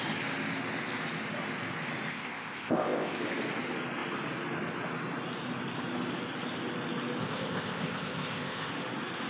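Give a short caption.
Steady hiss of rain and water around a flooded house, with a few sharp knocks, the loudest late on.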